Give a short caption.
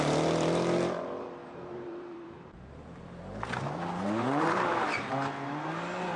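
Car engines accelerating hard past.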